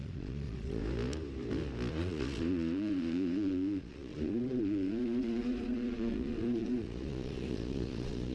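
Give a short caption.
Motocross bike engine racing flat out, revving up hard and dropping off again and again as the rider shifts and shuts the throttle for corners and jumps.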